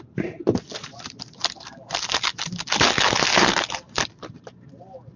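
A hockey card pack's wrapper being torn open and crinkled by hand: scattered crackles that thicken into a loud, dense crinkling in the second half, then die away near the end.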